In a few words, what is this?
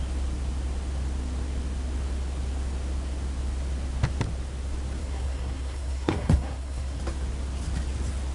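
plates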